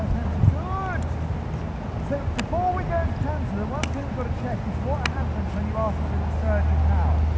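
Indistinct voice talking faintly in short phrases, with four sharp clicks spread through it and a steady low rumble underneath that grows stronger near the end.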